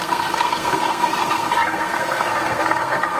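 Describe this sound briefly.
Electric flexible-shaft drain-cleaning machine running, its spinning cable rattling inside a blocked drain pipe as the clog is being cleared.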